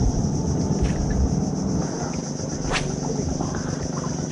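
Steady high-pitched drone of insects. Beneath it runs a low rumble, and there is one sharp click a little past two and a half seconds in.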